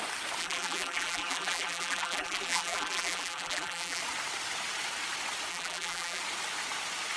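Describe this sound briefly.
Steady rushing splash of fountain jets falling into a shallow pool, with a few small splashes as a dog wades and paws in the water.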